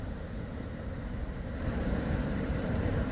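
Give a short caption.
Río Bonito waterfall and the whitewater below it, rushing as a steady, loud noise of falling water.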